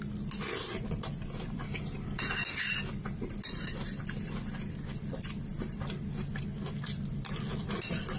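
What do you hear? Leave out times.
Metal fork scraping and clinking on a ceramic plate in irregular strokes, with a few longer scrapes, along with close chewing and the crunch of toasted bread. A faint steady low hum runs underneath.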